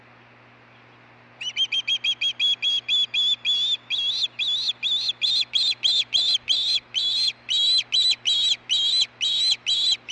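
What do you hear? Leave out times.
Juvenile osprey calling.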